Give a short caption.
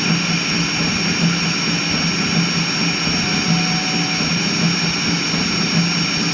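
A high-speed crossed-gantry 3D printer running, its stepper motors and cooling fans making a steady whir with a fluttering low hum from the fast print moves.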